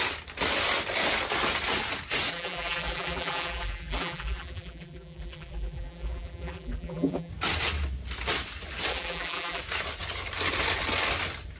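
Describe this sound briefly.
Clothes and paper rustling and crinkling as they are rummaged through and handled, in irregular spells with a few sharper crackles.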